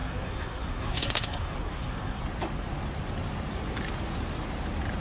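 Metal tags on a dog's collar jingling briefly with a few quick clinks about a second in, over a steady low outdoor rumble.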